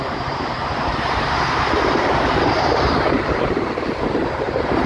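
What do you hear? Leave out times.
An Emirates jet airliner's engines running at a distance.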